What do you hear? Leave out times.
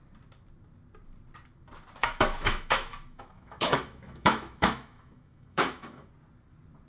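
A sealed Upper Deck Series One hockey card tin being opened and handled.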